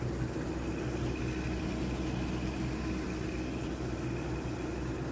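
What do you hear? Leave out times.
Massey Ferguson 86 combine harvester's engine running steadily, heard from the cab: an even drone with a constant higher tone over it.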